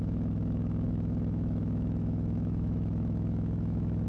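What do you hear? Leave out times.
Triumph Scrambler 1200 XC's parallel-twin engine running under steady throttle at a constant cruising speed.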